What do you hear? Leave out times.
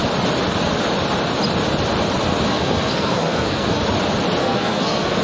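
Waterfall pouring down a rock face: a steady, even rush of falling water.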